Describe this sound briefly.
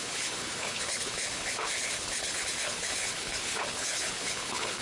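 Tombow Mono 100 B-grade graphite pencil writing on a Rhodia graph-paper pad, faint and quiet. Short separate scratches and taps of printed letters give way, in the later part, to longer continuous strokes of cursive.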